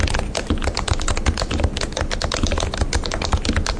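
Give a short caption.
Continuous fast typing on an HHKB Professional 2 with Topre electro-capacitive switches, lubed with Krytox 205g2 and with Permatex-lubed stabilisers: a dense, unbroken stream of keystrokes.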